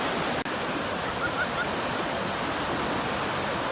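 Sea surf and moving water making a steady rush.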